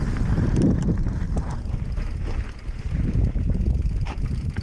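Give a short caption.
Mountain bike riding over a rough dirt and grass trail: a low rumble of wind on the microphone and tyres on the ground.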